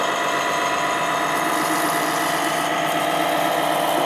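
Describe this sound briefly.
Electric water pump on a radio-controlled model fire truck whining steadily while it drives a jet of water from the roof monitor.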